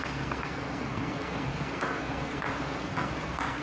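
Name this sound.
table tennis ball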